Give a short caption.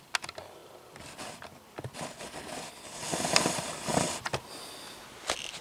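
Cotton sock and sweatpant fabric rustling and scraping against a wooden floor as the foot shifts.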